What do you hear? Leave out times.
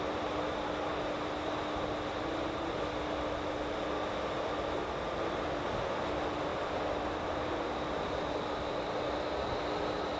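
Ripcord by iFly vertical wind tunnel running: a loud, steady rush of air with a constant low fan hum and a thin high whine.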